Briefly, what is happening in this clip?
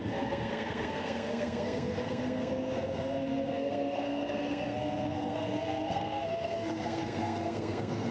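JR West 683 series 8000-number Shirasagi limited express pulling out of the station: its traction motor whine rises slowly in pitch as it gathers speed, over steady wheel and rail noise.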